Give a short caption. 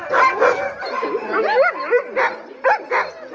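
A yard of sled dogs, husky-type, barking and yelping together in a dense, unbroken chorus of many overlapping barks.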